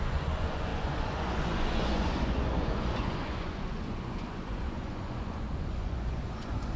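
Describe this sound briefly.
A motor vehicle passing by on the road.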